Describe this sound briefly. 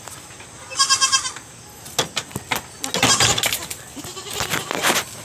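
Goats bleating.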